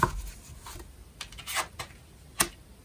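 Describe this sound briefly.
Tarot cards being handled and laid on a cloth-covered table: a few faint soft taps and rustles.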